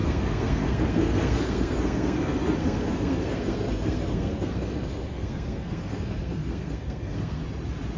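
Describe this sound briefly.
Freight cars of a passing CN train rolling by: steel wheels on the rails making a steady rumble with clickety-clack.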